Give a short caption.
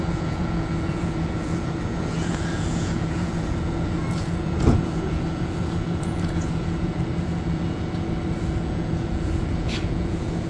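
Electric commuter train standing at the platform with a steady electrical hum.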